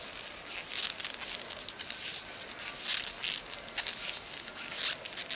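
Circular knitting needles and yarn being worked stitch by stitch: repeated soft swishes of yarn drawn over the needles, with light clicks of the needle tips.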